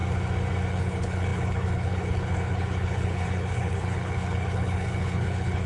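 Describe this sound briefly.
Diesel engine idling with a steady low drone, most likely the locomotive of the MARC commuter train standing at the station.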